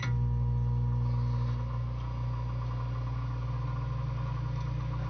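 Microwave oven giving a single short beep, then starting up and running with a steady, even hum.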